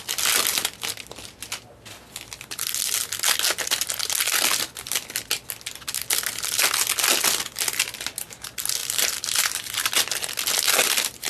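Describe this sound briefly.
Plastic wrappers of 2022-23 Panini Mosaic Fast Break basketball card packs crinkling and tearing as the packs are opened one after another, in irregular rustling bursts with short pauses between them.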